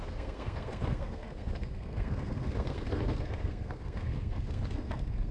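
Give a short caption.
Wind rumbling on the camera microphone and tyres rattling over a rough dirt singletrack as an electric mountain bike rides downhill, a steady noise with many small knocks through it.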